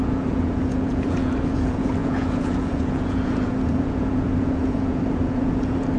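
Steady hum of a small motor or fan running, with one constant low tone, and a few faint ticks of tweezers on the model.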